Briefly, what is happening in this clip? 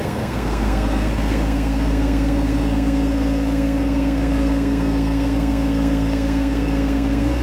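Diesel engines of a New Holland wheel loader and a Case 2290 tractor running steadily while the loader dumps forage into a vertical feed mixer wagon.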